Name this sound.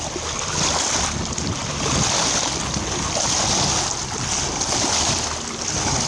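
waves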